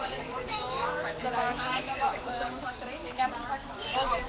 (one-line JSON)
{"title": "Herrfurthstr., Schillerkiez, Berlin - in front of a food store", "date": "2016-05-22 14:20:00", "description": "Berlin, Herrfurthstr., in front of a food store, warm spring day, many people stop here for a sandwich and a drink, many are passing-by from or to Tempelhof park.\n(Sony PCM D50)", "latitude": "52.48", "longitude": "13.42", "altitude": "61", "timezone": "Europe/Berlin"}